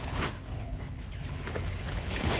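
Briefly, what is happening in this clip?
Scattered sharp knocks and rustling from a long-pole oil palm sickle (egrek) working in the palm crown, the blade striking and tugging at frond bases.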